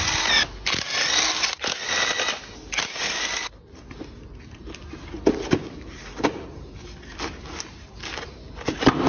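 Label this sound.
impact wrench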